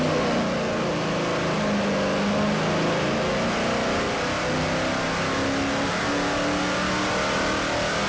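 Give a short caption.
Carbureted Chrysler 360 small-block V8 stroked to 408 cubic inches, running on an engine dynamometer. It holds steady at about 2,000 rpm.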